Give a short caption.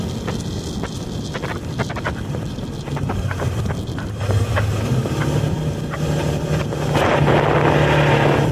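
Arctic Cat off-road vehicle engine running while riding along a grass trail, with wind buffeting the microphone.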